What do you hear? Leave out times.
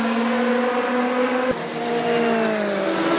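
Gibson GL458 4.5-litre V8 of a Vanwall Vandervell 680 Le Mans Hypercar racing on track: the engine note holds at high revs.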